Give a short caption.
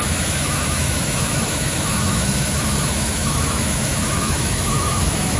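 Street sweeper truck working a milled road surface: the engine runs steadily under the rotating brooms.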